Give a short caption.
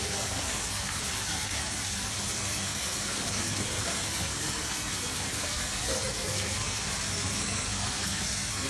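Water from a running fountain falling and splashing back into its pool, a steady rain-like hiss of spray with no pauses.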